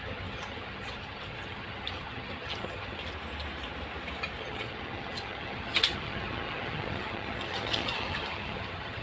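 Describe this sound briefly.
A metal spoon clinking against a ceramic plate now and then as a person eats a coconut-milk fish stew with rice. The clinks are sharp and scattered and sit over steady background noise.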